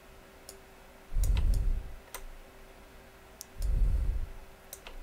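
Computer mouse clicking, about eight sharp separate clicks, as a webcam overlay is dragged and resized on screen. Two brief low rumbles, about one and a half and four seconds in, are the loudest sounds, over a faint steady hum.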